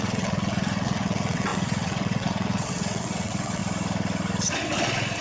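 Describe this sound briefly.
Harbor Freight Predator 14 hp single-cylinder engine on a garden tractor, running steadily at idle.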